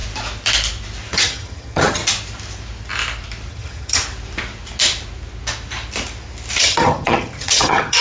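Florist's scissors snipping through a bundle of green flower stems, a crisp snap with each cut. About ten cuts come at uneven intervals, several in quick succession a little after the middle and toward the end.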